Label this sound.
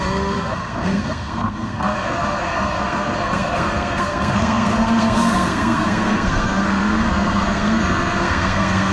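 motorcycles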